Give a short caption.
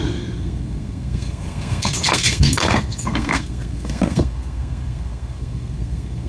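Small hard objects clicking and clinking together in two spells of handling.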